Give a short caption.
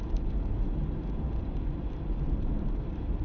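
Steady low rumble of a moving car, road and engine noise heard from inside the cabin.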